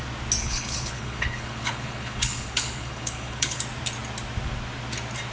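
Irregular light metal clinks and scrapes of a small hand tool prying an old brake pad hardware clip out of a rear disc brake caliper bracket.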